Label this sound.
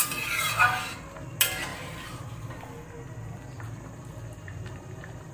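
ladle stirring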